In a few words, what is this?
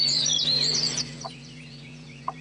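birds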